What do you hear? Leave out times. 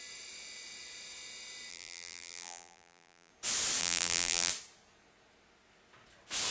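CNC vertical milling machine's spindle whining steadily.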